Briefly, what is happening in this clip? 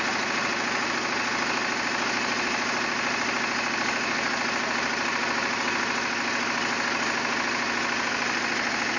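Small diesel engine of a portable generator set running steadily at a constant speed, with a fast, even beat of firing pulses.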